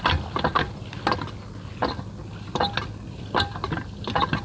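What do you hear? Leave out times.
Hand water pump being worked stroke after stroke.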